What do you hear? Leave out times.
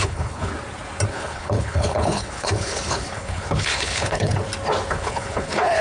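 Irregular clicks, knocks and scrapes of a steel pry bar on the concrete floor and of hands turning a cabinet's plastic leveling feet, as the cabinet is levelled.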